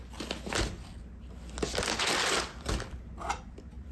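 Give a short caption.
Paper coffee bag crinkling and whole coffee beans poured into a wooden hand-crank coffee grinder.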